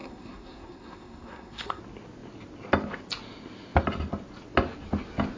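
Close-miked mouth sounds of a man chewing a mouthful of rice and meat, with a few sharp wet smacks and clicks, louder and more frequent in the second half.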